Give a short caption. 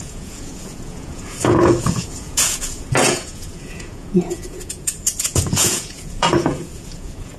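Kitchen knife peeling and trimming a green radish: irregular scraping strokes and sharp clicks of the blade, with a few longer rustles of a plastic bag.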